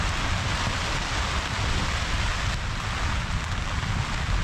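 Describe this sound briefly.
Heavy rain falling steadily, a dense even hiss, starting after a brief silent gap.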